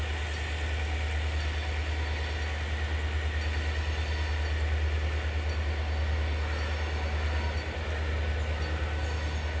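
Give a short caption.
EMD G26C diesel-electric locomotive working under load as it hauls a loaded freight train, its two-stroke diesel giving a deep, steady drone that grows gradually louder as the train approaches.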